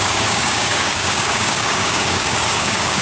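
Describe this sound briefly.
Water pouring steadily down a muddy bank and splashing into a pool, a continuous rushing wash.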